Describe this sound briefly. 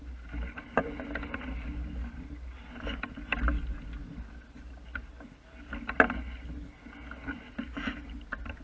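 Water lapping against the hull of a small wooden sailing boat under way, over a steady low rumble, with scattered sharp knocks and clicks from the boat and its gear.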